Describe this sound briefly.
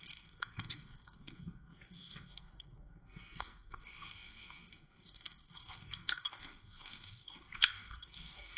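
A person chewing and biting mouthfuls of chicken kottu roti close to the microphone: wet mouth clicks and crackles that come irregularly, with short pauses between bites.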